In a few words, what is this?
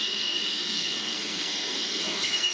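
cross-cut saw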